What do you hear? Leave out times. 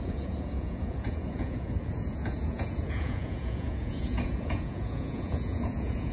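A diesel-electric multiple unit (DEMU) train passing close by, its wheels rumbling steadily and clicking over the rail joints.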